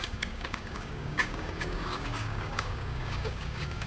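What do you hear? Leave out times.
A small cardboard shipping box being opened by hand: scattered sharp snaps and scratches as tape and flaps are pulled.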